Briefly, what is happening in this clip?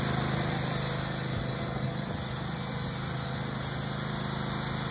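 Cub Cadet LX42 XT2 riding lawn mower's 20 hp Kohler engine.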